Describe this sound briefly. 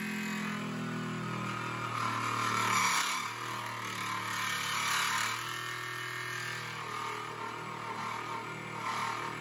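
Small benchtop milling machine running, its 6 mm end mill cutting brass as the workpiece is turned on a rotary table to enlarge a drilled hole.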